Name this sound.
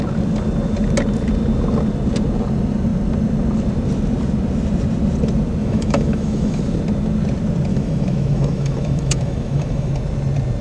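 car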